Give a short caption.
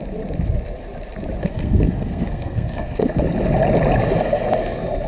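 Muffled rushing and gurgling water heard through a camera held underwater while snorkelling, with a few faint clicks.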